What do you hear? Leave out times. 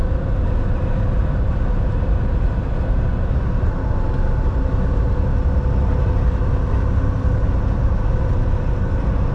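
Volvo semi-truck under way: steady diesel engine drone with tyre and road rumble. A few steady tones ride on top and drift slightly in pitch.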